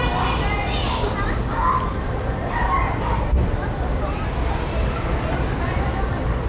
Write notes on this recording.
*Binaural Recording* Amusement park, Roller coaster, people screaming, Harley Davidson, motorcycle. CA-14 omnis > DR100 MK2